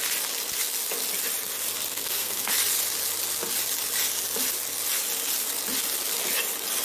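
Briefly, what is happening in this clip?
Seasoned cooked rice frying in a non-stick pan, a steady sizzle as it is stirred and tossed with a wooden spatula, with occasional sharp clicks.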